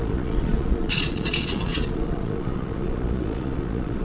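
Steel dissecting pins being handled against the dissecting pan, a quick run of small metallic clicks lasting about a second, over a low steady room hum.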